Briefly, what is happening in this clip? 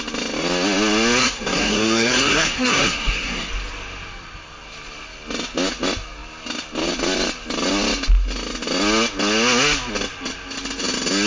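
1999 Yamaha YZ125's two-stroke single-cylinder engine revving up and down over and over as the bike is ridden.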